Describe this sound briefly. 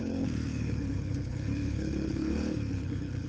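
Small four-stroke single-cylinder engine of a Yamaha TT-R125 dirt bike running under way. Its pitch rises and falls again and again as the throttle is opened and closed.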